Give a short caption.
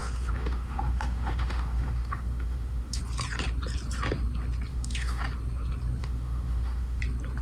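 A person biting and chewing ice close to the microphone: an irregular run of crisp crunches.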